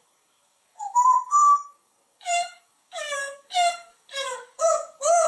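An African grey parrot making short whistled calls. First comes a rising call about a second in, then about six short calls, each falling in pitch, at roughly two a second over the last three seconds.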